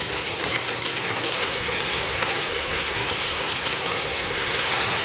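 Model railroad freight cars rolling past on the track: a steady rolling hiss of small metal wheels on rail, with a faint steady hum underneath and a few light clicks.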